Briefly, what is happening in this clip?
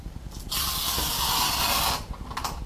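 A cut strip of the wing's carbon-weave skin being peeled up off the foam core.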